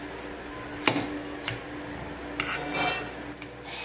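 Kitchen knife chopping garlic cloves on a plastic cutting board: a few separate sharp knocks, roughly a second apart.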